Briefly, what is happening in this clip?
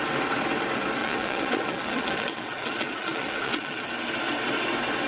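Vertical band saw running and cutting through a steel fitting held in locking pliers: a steady sawing noise.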